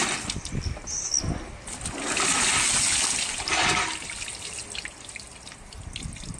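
Water pouring and splashing out of a tipped plastic bucket, a rush lasting about two seconds and loudest about two and a half seconds in, with lighter dribbles and splashes before it.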